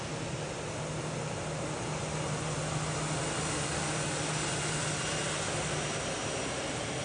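Jet engines of an Airbus A319 airliner taxiing past: a steady hiss with a low hum, swelling a little as it passes.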